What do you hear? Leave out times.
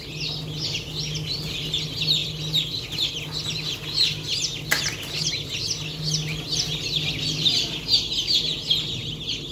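A crowd of newly hatched chicken chicks peeping continuously, many short high cheeps overlapping, over a steady low hum. A few sharp knocks sound here and there.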